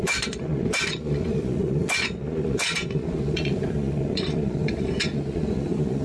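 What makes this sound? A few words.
hammer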